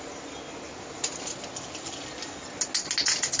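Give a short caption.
Metal spoon stirring and scraping through broken slate pencils in water in a coconut shell: irregular clinks and clicks of spoon on slate and slate on slate.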